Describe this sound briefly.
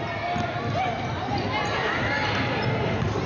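Indoor youth basketball game sounds: voices across the gym and a basketball dribbling on the hardwood floor.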